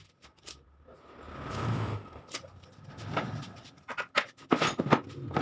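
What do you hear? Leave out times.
Plywood pieces being shifted and slid across a wooden saw table.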